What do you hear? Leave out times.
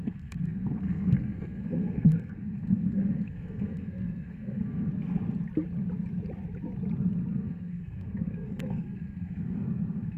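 Muffled underwater water noise picked up by a camera held below the surface.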